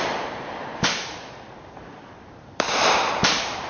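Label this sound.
fireworks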